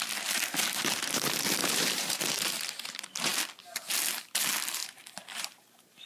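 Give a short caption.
Thin clear plastic bag crinkling as it is opened and a cap is pulled out of it.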